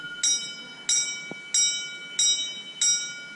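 Small hanging convent hand bell struck in a pattern: a quick double stroke (repique) at the start, then six single strokes (toques) about two-thirds of a second apart, each left ringing. It is one sister's call signal in the Carmelite nuns' bell code, which they use in place of speech under their rule of silence.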